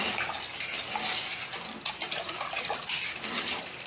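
A spoon stirring grated green papaya in hot water in a stainless steel pot, with scattered clinks and scrapes against the pot.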